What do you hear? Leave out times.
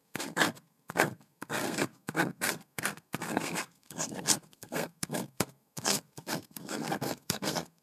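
A pen writing on paper.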